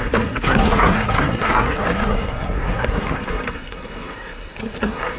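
Mondraker Crafty electric mountain bike riding down a rough trail: tyres on dirt and stones with frequent rattles and knocks from the bike, over a steady rumble of wind on the microphone. It goes a little quieter around three and a half to four and a half seconds in, then picks up again.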